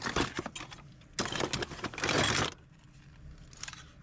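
Plastic and metal toy vehicles clattering and knocking together as they are rummaged through and lifted out of a cardboard box. There is a louder rattling scrape about two seconds in.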